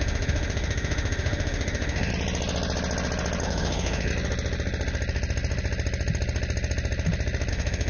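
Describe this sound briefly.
Small engine driving a syrup transfer pump, running steadily with a fast, even chugging while it pumps through a hose into pails.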